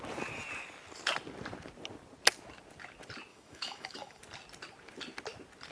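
Surface fishing lure being twitched across the water: faint, irregular small splashes and clicks, the sharpest about two seconds in.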